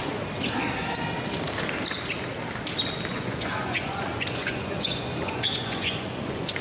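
Fencers' footwork on the piste: a run of short shoe squeaks and thuds in a large hall, with voices in the background.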